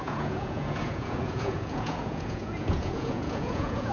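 Carousel in motion: a steady mechanical rumble and rattle from the turning platform, with faint riders' voices mixed in. One short knock about three seconds in.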